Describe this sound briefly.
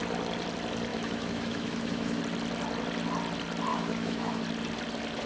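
Rushing water running steadily.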